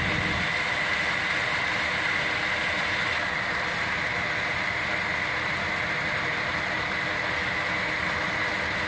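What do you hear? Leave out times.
Case IH combine running steadily while standing still, its engine hum carrying a steady high-pitched whine.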